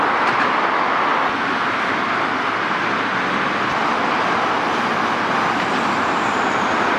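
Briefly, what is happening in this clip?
Tram running on street rails: a steady rolling rumble of wheels on track, with a few faint clicks from the rails and road traffic mixed in.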